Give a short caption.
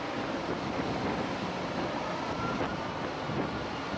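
Fendt 724 Vario tractor with a front buckrake running steadily on a silage clamp, with a faint high whine that drifts slightly in pitch.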